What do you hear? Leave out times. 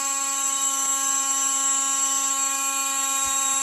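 Small 12-volt DC water pump motor running, giving a steady electric buzzing hum.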